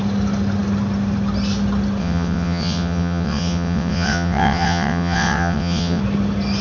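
Chickens calling in the background, a run of short high calls from about a second in, with a rooster crowing around four to five seconds in, over a steady low hum.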